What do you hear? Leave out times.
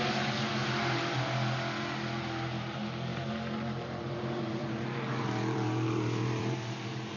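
Several dirt-track modified race cars running at racing speed, their engines droning together with shifting pitches as they lap the track.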